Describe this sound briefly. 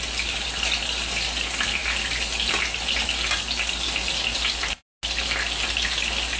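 Chicken meatballs sizzling in hot shallow oil in a frying pan, a dense steady crackle, as they are turned with tongs.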